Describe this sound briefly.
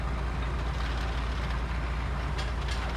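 Heavy engines of a vintage Lorain cable shovel and a Euclid rock truck running steadily as the shovel digs and swings a load over to the truck, with a few short clanks.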